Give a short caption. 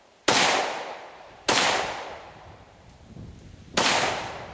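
Rock River Arms LAR-47 X-1, an AR-style semi-automatic rifle chambered in 7.62x39, fired in unhurried single shots.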